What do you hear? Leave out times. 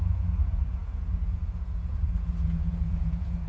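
A 1951 Chevrolet 3100 pickup's engine idling steadily, a low, even rumble.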